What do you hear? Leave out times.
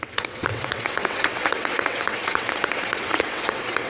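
Audience applauding in a hall.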